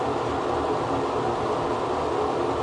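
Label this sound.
vent fan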